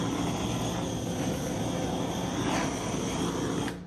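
Handheld torch flame hissing steadily as it is passed over wet acrylic paint to pop air bubbles, then cut off suddenly near the end.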